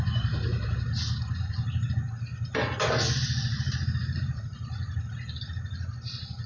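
Coconut milk squeezed from a plastic bag pouring and splashing into a steel pan of fish and water, over a steady low hum. A sharp knock about two and a half seconds in is the loudest sound.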